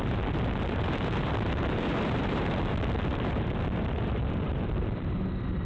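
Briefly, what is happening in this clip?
FPV model aircraft's motor and propeller in flight, heard through its onboard camera's microphone, with a steady low hum under loud, constant wind rush.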